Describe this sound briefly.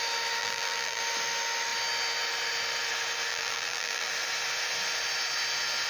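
Lukas SP 333 E2 battery-powered hydraulic rescue spreader.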